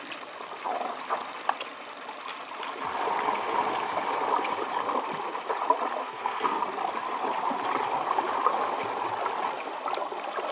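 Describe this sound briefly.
Underwater pool sound picked up by a submerged camera.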